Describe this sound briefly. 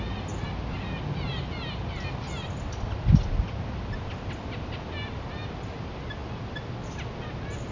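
Small birds chirping and calling repeatedly.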